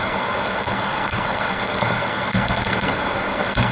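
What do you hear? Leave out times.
Computer keys clicking in short quick runs, about seven bursts of a few strokes each.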